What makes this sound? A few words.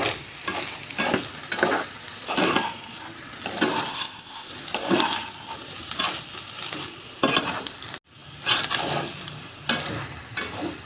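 frying rice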